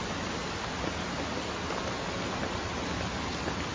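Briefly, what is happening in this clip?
Steady rain falling, an even hiss that grows slowly louder.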